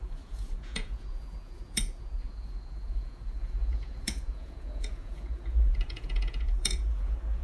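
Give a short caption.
Metal clinks and knocks from handling the cylinder and crankcase of a Piaggio Si moped engine.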